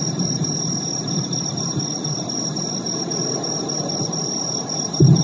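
Distant fireworks booming out of sight: a low thump about five seconds in, then a smaller one just after. A steady high trill of insects runs underneath.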